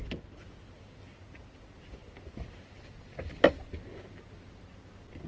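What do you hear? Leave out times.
Knocks and bumps on a bass boat deck while a caught bass is handled.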